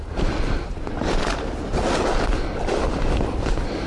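Footsteps rustling and snapping through dry leaf litter and twigs, an irregular series of steps.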